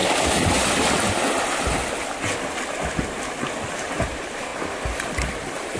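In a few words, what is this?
splashing water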